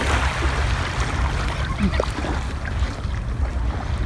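Seaside ambience: wind rumbling on the microphone over a soft, steady wash of sea water, with a few faint short sounds about two seconds in.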